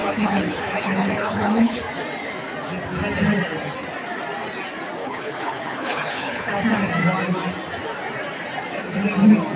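Crowd of spectators chattering, many voices talking over one another, with a few nearer voices standing out now and then.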